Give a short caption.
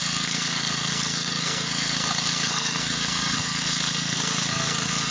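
Small petrol engine of a VARI DSK-316 two-wheel tractor running steadily under load, driving a Samson drum mower through tall grass. The sound is unbroken.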